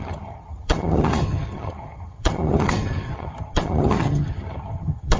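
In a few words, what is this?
pistol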